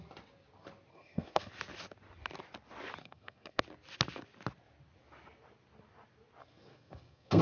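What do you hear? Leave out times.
A soccer ball being shot at a plastic toy basketball hoop.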